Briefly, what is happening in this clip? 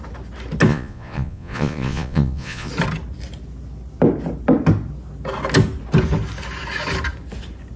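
Hard-drive trays being pulled out of a Synology DS923+ NAS one after another: clicks as each tray front is pressed and released, scraping as the trays slide out of their bays, and knocks as the drives are set down on a wooden table.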